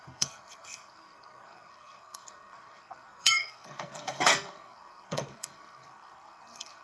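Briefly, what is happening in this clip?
Metal spoon clinking and scraping against stainless-steel bowls as rice filling is scooped, in scattered separate knocks.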